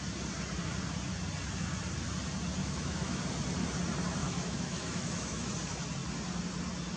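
Steady rumbling background noise with a low hum and no distinct calls.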